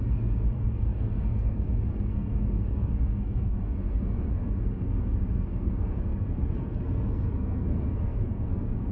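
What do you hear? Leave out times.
Steady low rumble of a car driving at road speed, heard inside the cabin.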